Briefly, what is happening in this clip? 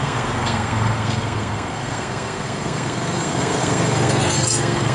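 A low, steady motor-vehicle engine hum that swells and eases.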